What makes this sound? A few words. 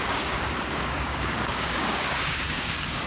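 sea waves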